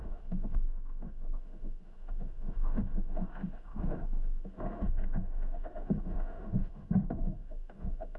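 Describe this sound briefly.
Water sloshing and bumping around a capsized sea kayak's bow, heard underwater through an action camera's housing, with a few sharp knocks as the paddler climbs back into the cockpit.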